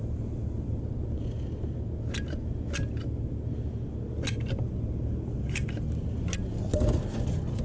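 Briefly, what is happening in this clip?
Caulking gun being squeezed.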